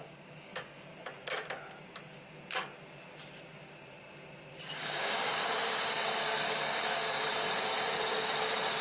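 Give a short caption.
A few sharp clicks.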